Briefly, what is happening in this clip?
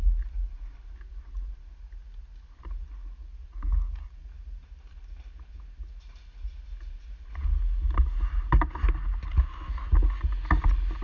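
Wind noise and road rumble on a bicycle-mounted camera's microphone while riding, with a few sharp clicks.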